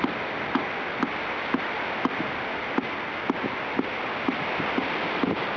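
Jet airliner taking off at full thrust, its engines making a steady, even roar as it lifts off and climbs away, with faint sharp ticks about twice a second.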